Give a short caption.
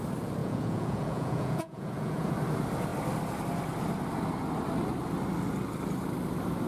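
Heavy roadside traffic: diesel truck engines and motorcycles passing close by in a loud, continuous mix.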